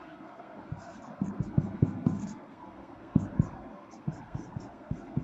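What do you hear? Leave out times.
Marker pen writing on a whiteboard: quick taps and short squeaky strokes in several bursts with brief pauses between them.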